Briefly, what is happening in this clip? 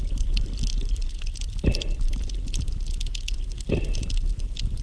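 Underwater recording of a scuba diver breathing through a regulator.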